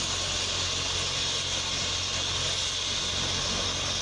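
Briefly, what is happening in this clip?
Air-ambulance helicopter running with its rotors turning, a steady turbine and rotor sound.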